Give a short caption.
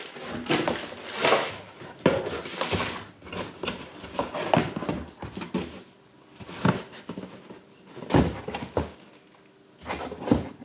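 Unpacking noise from a cardboard box: the cardboard flaps rustle and scrape, and hollow plastic massage-machine parts knock on the tabletop in irregular thunks as they are lifted out and set down.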